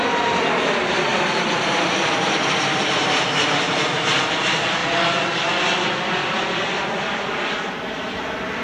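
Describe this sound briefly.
British Airways Boeing 787-9 with Rolls-Royce Trent 1000 engines climbing out overhead after takeoff.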